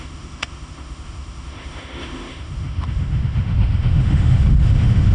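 Insects buzzing faintly, with a single sharp click about half a second in; from about two and a half seconds in, a low rumble grows steadily louder as a distant QJ steam locomotive and its freight train come within earshot.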